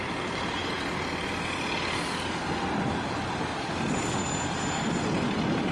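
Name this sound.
engine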